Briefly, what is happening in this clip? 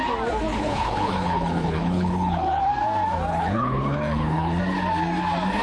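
A drifting car.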